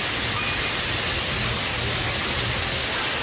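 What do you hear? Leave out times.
Steady rushing hiss of falling water, like rain or a waterfall, in the ride's rainforest scene, with a few faint short chirps.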